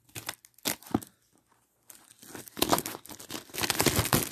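Plastic shrink wrap being torn and crinkled off a Blu-ray case: a few short rips, then from about two seconds in a denser, continuous crinkling.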